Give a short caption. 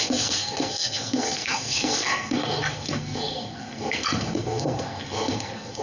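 A man chewing and swallowing a mouthful of food close to the microphone: quiet, irregular small smacks and clicks.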